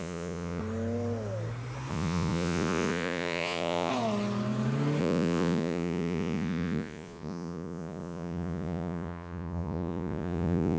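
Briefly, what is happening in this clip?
A string of performance cars accelerating hard away, one after another. Each engine note climbs in pitch, drops sharply at an upshift, and climbs again as it pulls through the gears.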